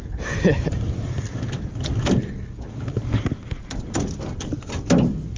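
A loose smallmouth bass flopping on the boat floor as it is grabbed: irregular thumps and slaps, a dozen or so scattered through, with clothing rubbing against the microphone.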